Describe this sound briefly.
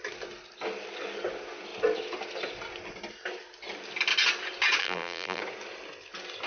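Sheep eating from a black rubber feed tub: irregular crunching and rustling of feed, with scattered knocks and scrapes against the tub.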